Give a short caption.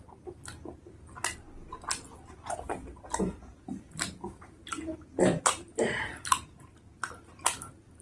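A person chewing and biting pieces of chicken: a dense, irregular run of short mouth clicks and smacks.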